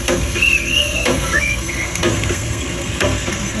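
Hydraulic ram water pump working, its waste valve slamming shut with a sharp clack about once a second. Each clack is the valve stopping the rushing drive water and forcing it up into the pressure dome.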